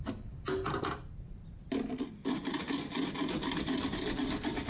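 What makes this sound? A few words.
cordless drill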